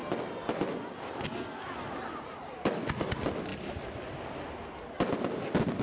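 Fireworks display: aerial shells bursting in a rapid series of sharp bangs over constant crackling, with dense clusters of reports about two and a half seconds in and again near the end.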